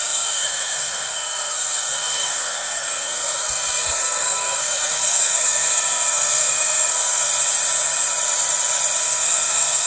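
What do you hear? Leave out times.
Leaf 60V 3000W direct-drive brushless hub motor in a 26-inch fat-tire rear wheel, spinning free with no load.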